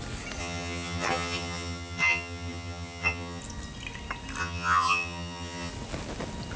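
Two sharp glass clinks, the second louder and ringing, as a glass whiskey bottle and a small glass are handled on a desk. Later comes a short gurgle of whiskey being poured from the bottle into the glass.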